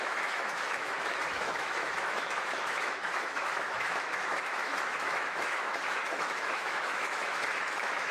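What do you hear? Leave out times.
Audience applauding steadily and at length, a dense even clapping.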